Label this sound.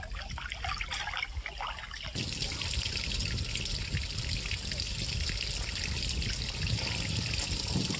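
water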